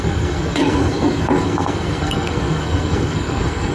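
A steel ladle clinking against a pan and a white ceramic bowl while thick semolina kheer is ladled out, a few sharp clinks with the sharpest about one and a half seconds in.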